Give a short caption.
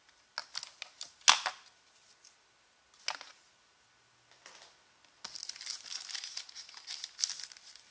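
Foil trading-card pack wrappers being handled and cut open with scissors: intermittent crinkling and tearing of the foil, with sharp clicks.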